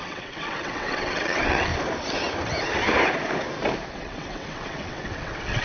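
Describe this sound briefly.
Losi LST XXL radio-controlled monster truck revving in several bursts, each rising and falling in pitch, as it drives over dirt.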